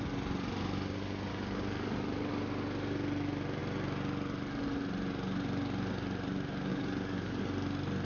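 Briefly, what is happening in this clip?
Honda HRR216 walk-behind lawn mower running steadily while being pushed through grass. The low engine note shifts slightly as the cutting load changes.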